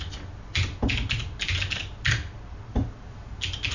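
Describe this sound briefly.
Typing on a computer keyboard.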